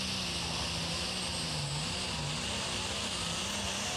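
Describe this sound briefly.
Turbocharged diesel super stock pulling tractor at full throttle under the load of the pulling sled, its engine note dipping briefly a few times.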